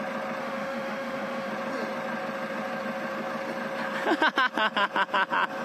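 Long King wheel loader's diesel engine idling steadily. About four seconds in, a quick run of about eight short, loud, pitched pulses cuts across it for about a second and a half.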